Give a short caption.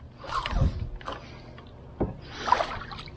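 Bowfishing shot from a kayak.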